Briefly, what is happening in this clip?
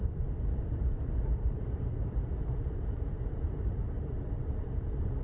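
Car driving on snow-packed streets, heard from inside the cabin: a steady rumble of engine and tyres.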